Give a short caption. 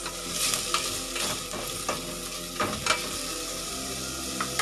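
Diced carrots and green peppers sizzling in hot oil in a stainless steel pot, stirred with a plastic spatula that scrapes against the pot several times.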